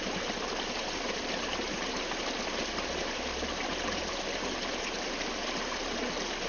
The burn beside the old water mill, part of the Croft House Museum, Dunrossness, Shetland Islands, U - The burn by the old watermill
This is the sound of the small burn that runs past the restored Watermill near the Croft House Museum. In Shetland many people at one time had access to a small watermill, where they could grind down grains using the power of the water in the vicinity. Water was diverted into the mill via a series of stone waterways, and diverted away again when not in use, in order to preserve the paddles inside. There is an old Shetland superstition which involved throwing a ball of yarn into an old watermill on Halloween in order to hear the voice of one's future husband - [taken from the Tobar an Dualchais site: On Halloween a girl would take a ball of wirsit [worsted yarn] to an old watermill and throw it down the lum [chimney]. She would wind the ball back up and as it reached the end she would ask, "Wha haad's my clew [ball of wool] end?" Then she would hear the voice of her future husband speaking.]
Shetland Islands, UK, 1 August 2013, 13:17